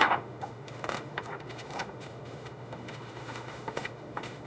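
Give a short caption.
Pages of a hardcover picture book being turned: a string of short paper rustles and flips.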